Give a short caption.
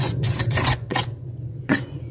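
Thick, flaky freezer frost being scraped.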